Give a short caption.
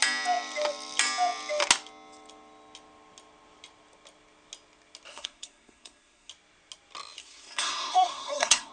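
Vintage 8-day E. Schmeckenbecher Black Forest cuckoo clock ticking and calling as its minute hand is turned forward.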